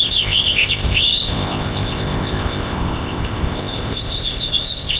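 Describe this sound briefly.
Small songbirds calling: scattered sharp high chip notes throughout.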